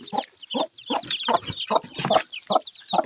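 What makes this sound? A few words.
chicken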